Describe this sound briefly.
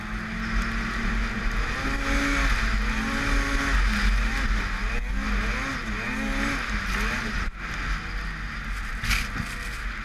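Arctic Cat M8000 snowmobile's two-stroke twin engine revving up and down over and over as the sled is ridden through deep powder. A steady rushing hiss of snow and wind runs under the engine.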